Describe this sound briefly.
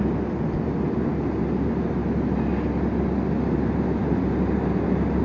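Diesel railcar running steadily at low speed while shunting, a continuous engine hum with rail noise.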